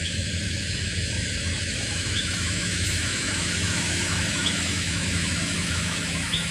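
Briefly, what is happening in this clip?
Forest ambience: a steady high hiss.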